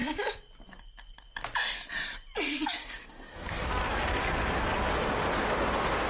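Girls laughing in short bursts with falling squeals. About three seconds in, this gives way to a steady wash of outdoor traffic noise that slowly grows louder.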